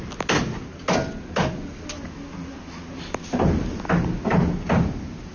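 A string of heavy, irregular thuds and knocks, about seven loud ones, from a horse moving about in a wooden stall.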